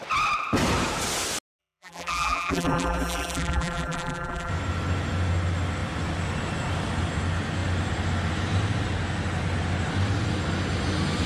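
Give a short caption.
A heavy vehicle's engine running steadily, a low drone whose pitch shifts up and down in steps.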